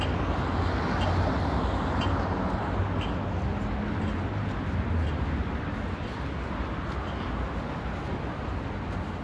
Soundscapes > Urban
Straßengeräusche am Wiener Gürtel bei der Währingerstraße - Street noise on Vienna’s Gürtel near Währingerstraße
Autos fahren am Wiener Gürtel auf Höhe Währingersrtraße an einer Ampel vorbei. Im Hintergrund hört man eine U-Bahngarnitur der Linie U6 in die Station einfahren. Für Sehbehinderte Menschen hört man das Geh- bzw. Stoppsignal der Fußgängerampel. Autos fahren über den Wiener Gürtel. Straßenlärm. Cars pass a traffic light on Vienna’s Gürtel at the level of Währingerstraße. In the background, a subway train of line U6 can be heard entering the station. For visually impaired pedestrians, the walk/stop signal of the pedestrian traffic light is audible. Cars continue to drive along the Vienna Gürtel. Street noise.
Travel, Street, Road, Passing, Public, Cars